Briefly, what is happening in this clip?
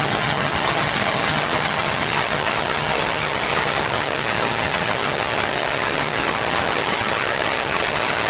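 Heavy rain falling steadily in a downpour, an even hiss of rain on surfaces.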